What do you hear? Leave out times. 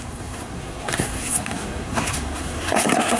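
Cardboard product box being packed and closed by hand: scattered clicks, taps and rustling as loose batteries and a meter go into the box and the lid folds shut.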